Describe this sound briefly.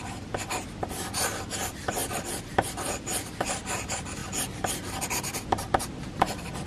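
Pencil scratching on paper in quick sketching strokes, with frequent small ticks as the point strikes the sheet.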